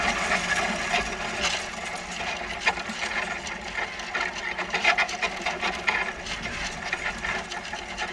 rusty wire hidden in grass. contact microphones recording
19 April 2012, ~16:00